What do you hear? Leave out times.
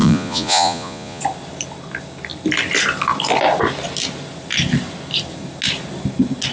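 The thin inner skin of a cut-open stress ball crinkles and squishes as it is squeezed and emptied, and the small balls from its filling drop and click into a bowl and are handled.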